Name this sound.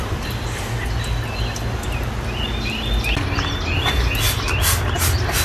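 spray bottle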